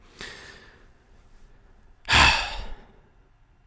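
A man's breath drawn in faintly, then a heavy exasperated sigh about two seconds in.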